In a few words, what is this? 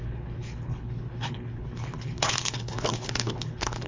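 card pack wrapper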